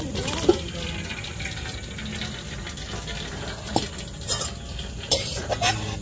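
Water draining and dripping from boiled bottle gourd shreds in a plastic colander, with a few clicks and knocks from handling the pot and colander.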